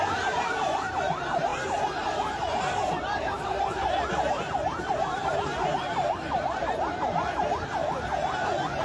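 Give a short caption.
A fast warbling siren sounds on and on over the noise of a dense crowd.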